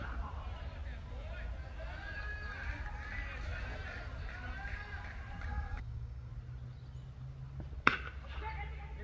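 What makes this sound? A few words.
cricket bat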